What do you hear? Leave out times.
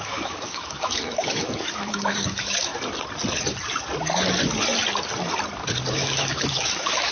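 Water lapping and splashing against the hulls of a Hobie outrigger sailing kayak under way, with scattered small knocks and a low wavering hum underneath.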